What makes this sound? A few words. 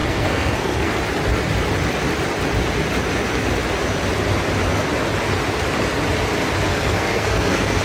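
rain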